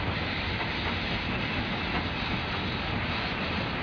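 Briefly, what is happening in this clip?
Cab noise of an LMS Black Five 4-6-0 steam locomotive under way: a steady clatter and rumble of wheels on rails, with the footplate fittings rattling and steam hissing.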